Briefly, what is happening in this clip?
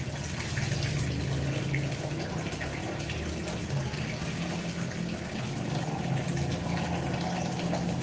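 Cats lapping milk and eating from plastic dishes, a steady wet lapping sound.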